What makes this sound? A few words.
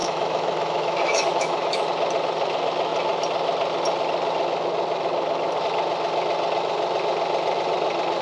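tractor engine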